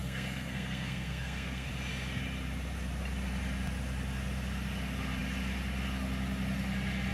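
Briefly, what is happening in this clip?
Engine of a river car ferry running steadily, a low, even hum with little change in pitch.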